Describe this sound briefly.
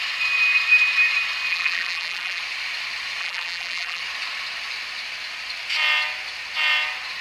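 Tsunami sound decoders in HO-scale Atlas GE U30C and U23B model diesels play the GE prime-mover sound steadily through the models' small speakers.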